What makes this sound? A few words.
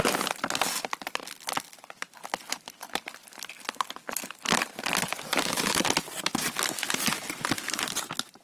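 snack bag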